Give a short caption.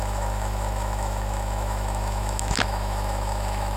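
Steady low electrical hum, like mains hum, with a faint hiss in the recording.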